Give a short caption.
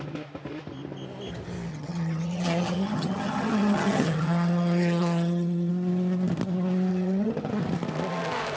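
World Rally Cars' 1.6-litre turbocharged four-cylinder engines revving hard, the pitch rising and falling through gear changes.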